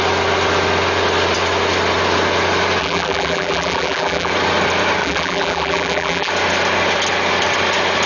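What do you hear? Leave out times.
Engine running steadily at constant speed, with a few light clicks over it.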